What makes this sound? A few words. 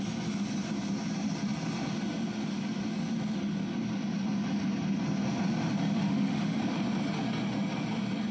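freight train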